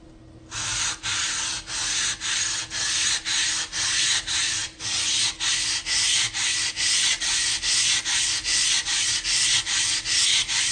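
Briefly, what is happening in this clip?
Atoma #140 coarse diamond plate scraping back and forth across a Naniwa Chosera 400 whetstone in quick, even strokes, flattening the stone.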